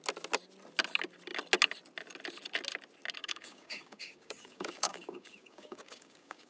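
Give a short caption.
Light metallic clinking and rattling of rear brake parts being handled by hand as a brake disc is worked onto the wheel hub.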